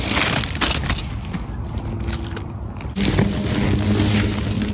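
Dry pine needles and twigs crackling and rustling under a gloved hand as it pushes through the forest-floor litter, loudest in the first second. A faint steady hum comes in about three seconds in.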